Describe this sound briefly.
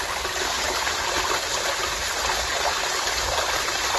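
Mountain stream flowing steadily: an even, continuous rush and trickle of running water.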